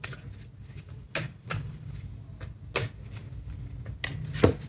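A deck of oracle cards being shuffled in the hands: a handful of soft, separate card flicks and taps, the loudest about four and a half seconds in.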